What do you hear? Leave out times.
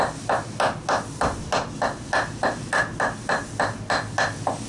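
Tok sen massage.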